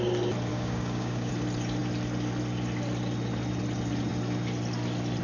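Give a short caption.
Small submersible aquarium powerhead running with a steady electric hum, and water flowing and trickling as it pumps water into the tank.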